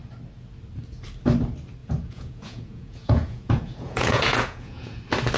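A deck of oracle cards being shuffled and handled by hand: a string of brief papery rustles and flicks with short pauses between them, the loudest about two-thirds of the way through.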